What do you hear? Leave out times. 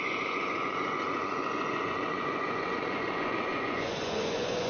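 RC Volvo cement mixer truck running: a steady mechanical hum with a high, even whine over the noise of a busy hall.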